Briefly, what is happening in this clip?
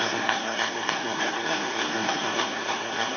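Pulse-on-pulse aluminum MIG welding arc, 4043 wire on 6061 aluminum, giving a steady buzzing hum over a crackling hiss.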